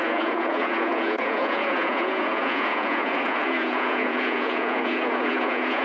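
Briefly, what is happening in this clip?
Stryker CB radio receiving a weak, noisy station.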